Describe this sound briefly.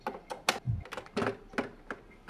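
Sharp plastic clicks and snaps as a plastic pry tool works a piggy bank's plastic case apart.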